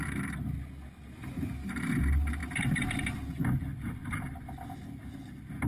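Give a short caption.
Wind and water noise aboard a sailing yacht under way.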